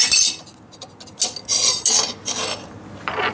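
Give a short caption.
Metal clinking and rattling.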